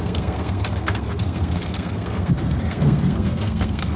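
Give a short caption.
Cabin noise of an electric car (Audi Q4 e-tron) driving on a rain-soaked road.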